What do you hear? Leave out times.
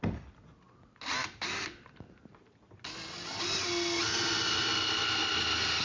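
Cordless drill driving screws into the kayak's plastic deck to fasten a fishfinder ball-mount base. After a few knocks of handling.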